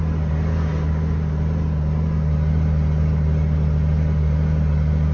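Scania 112 truck's inline-six diesel engine running steadily under a heavy load of about 45 tonnes of corn while climbing a grade, heard from inside the cab with road noise, its pitch holding steady.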